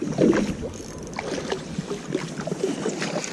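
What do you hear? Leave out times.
Hooked trout thrashing at the water's surface as it is fought on rod and line: a run of short, irregular splashes.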